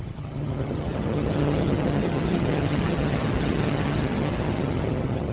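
A wave breaking on a shingle beach and washing up the pebbles, swelling about half a second in and easing off toward the end, with wind rumbling on the microphone underneath.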